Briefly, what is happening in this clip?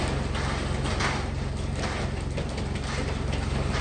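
A fishing boat's engine running with a steady low hum, overlaid by irregular knocks and clatter and a rushing noise from work on deck.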